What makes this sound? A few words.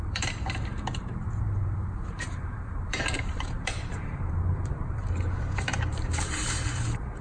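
hand handling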